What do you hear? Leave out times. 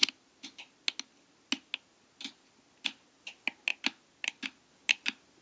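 Light tapping on a glossy plastic face mask with the tips of two thin sticks.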